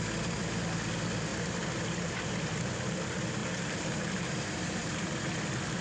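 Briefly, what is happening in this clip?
A JCB backhoe loader's diesel engine runs steadily while the backhoe digs a drain.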